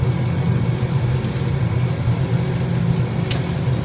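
A steady low rumble of background noise, with a single short click about three and a half seconds in.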